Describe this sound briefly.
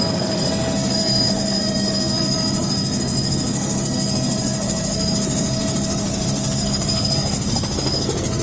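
Bell JetRanger 206B3 helicopter in flight, heard from inside the cabin: the turboshaft engine and two-blade main rotor make a steady, loud drone with a high turbine whine. Wind rushes through the open door frames.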